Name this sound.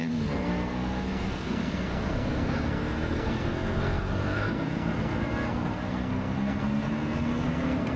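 motorcycle engine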